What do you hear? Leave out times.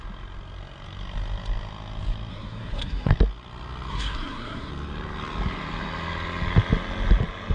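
Steady low rumble of vehicle engines from the road below, with the pitch of one rising and falling as it pulls away, under scattered clicks and rustles of climbing rope and gear.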